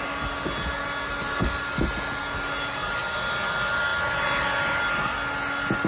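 Handheld electric heat gun blowing steadily with a faint whine, warming vinyl upholstery so it softens and lays down over the seat foam. A few soft knocks about one and a half seconds in and near the end.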